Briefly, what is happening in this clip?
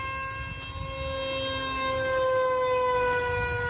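Electric motor of an RC foam model Su-27 jet in flight, a steady whine that dips and rises in pitch as it flies past and the throttle changes, with a low rumble underneath.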